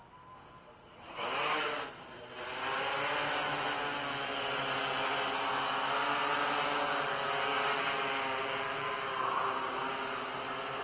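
Yuneec Q500 quadcopter's electric rotors spinning up for take-off about a second in, rising in pitch, dipping briefly, then settling into a steady multi-tone whine as it lifts off and hovers. The whine drops sharply in level near the end as the drone climbs away.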